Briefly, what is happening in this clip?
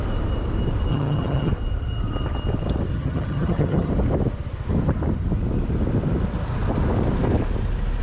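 Wind buffeting the microphone on a moving motorbike, a loud, steady rumble, with the bike's engine and road noise running faintly underneath.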